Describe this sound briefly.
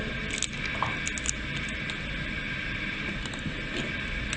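Eurasian red squirrel rummaging in a bowl of sunflower seeds and cracking their shells: scattered sharp clicks and rattles of seed husks, bunched at a few moments, over a steady hiss.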